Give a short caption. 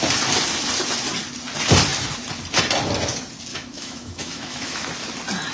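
Heavy plastic-wrapped shipping bags being hauled off a luggage cart and dropped on the floor: several heavy thumps.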